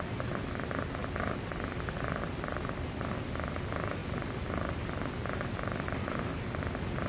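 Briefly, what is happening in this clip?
Domestic cat purring faintly while one cat licks the other's head.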